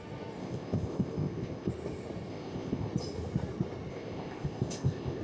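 Passenger train coaches rolling past as the train picks up speed after departure: wheels clacking over rail joints in an uneven run of knocks, several a second, over a steady rumble. Two brief high wheel squeals come about three and five seconds in.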